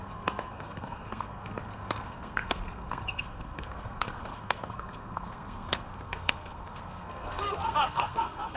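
Pickleball rally: sharp pops of paddles hitting the plastic ball and the ball bouncing on the hard court, about one or two a second, with shuffling footsteps. Voices call out briefly near the end.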